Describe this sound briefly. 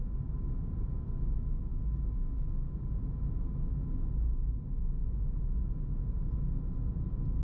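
Car driving on city roads: a steady low rumble of tyres and engine, with a faint steady high tone running through it.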